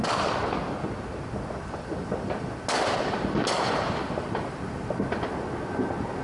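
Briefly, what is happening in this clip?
Distant fireworks.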